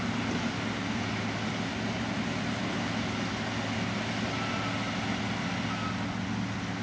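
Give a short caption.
Sugarcane harvester working the cane: a steady engine drone under a broad rushing noise from its cutting and extractor machinery.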